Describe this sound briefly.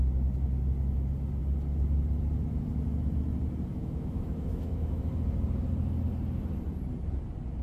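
Heavy truck driving, heard from inside the cab: a steady low diesel engine and road rumble.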